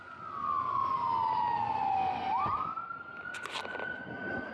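Dallas Fire-Rescue ambulance siren on a wail: one long falling tone, then a quick sweep back up about halfway through, held high near the end.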